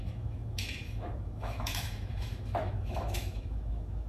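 Wiring being threaded through a fog light housing by hand: a handful of short, faint rustles and light scrapes over a steady low background hum.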